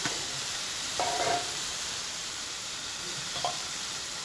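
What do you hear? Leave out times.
Mint-coriander marinated chicken going into hot oil and fried onions in an aluminium pot, sizzling steadily, with a few clicks and scrapes of a metal spatula against the pot.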